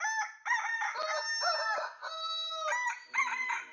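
Rooster crowing: a run of cock-a-doodle-doo calls, each with held notes.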